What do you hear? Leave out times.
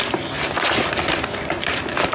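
A paper gift bag and its tissue paper crinkling and rustling as they are handled, in an irregular string of short crackles.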